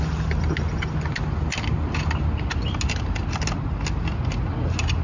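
Scattered plastic clicks and rattles as a battery and magazine are fitted into a toy gel-ball blaster, the sharpest click about one and a half seconds in, over a steady low rumble.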